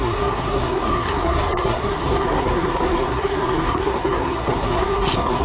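Steady mechanical hum with a constant tone, like a room fan or air-conditioning unit running.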